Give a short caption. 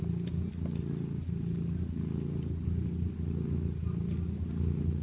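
Steady, low purring of a tabby mother cat lying still while her kittens nurse.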